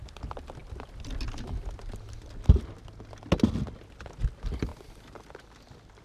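Gear being handled in a boat: scattered knocks and clatter as a carpeted storage hatch is opened and reached into. The loudest is a dull thump a little over two seconds in, and several smaller knocks follow.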